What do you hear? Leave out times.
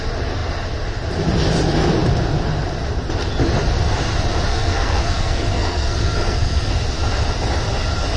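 Running noise inside a Keihin-Tohoku–Negishi Line electric commuter train.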